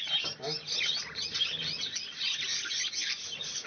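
Many caged budgerigars chattering and warbling at once, a dense, unbroken mass of chirps and squawks.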